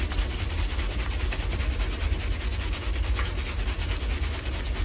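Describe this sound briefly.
Fingers scrubbing a shampoo-lathered scalp: continuous wet rubbing of hands through foamy hair, over a steady low rumble.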